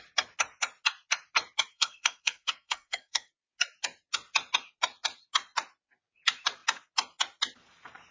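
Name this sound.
hammer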